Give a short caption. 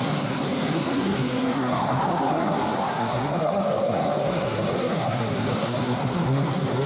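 Several demolition derby cars' engines running and revving together, their pitch rising and falling.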